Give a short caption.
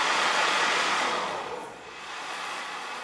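Handheld hair dryer with a diffuser attachment, blowing air steadily while held against the curly hair to dry it.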